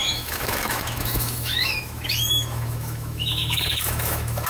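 Caged canaries fluttering their wings and giving short chirps, disturbed as the nest is put back in the breeding cage. A single sharp click near the end, over a steady low hum.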